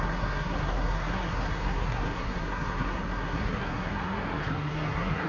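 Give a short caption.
City street traffic: motor vehicles running and passing.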